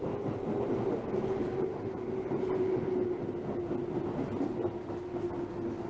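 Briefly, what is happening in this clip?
Tobu 6050 series electric train running past close by along the platform, with wheels clattering over the rail joints and a steady hum that slowly falls in pitch.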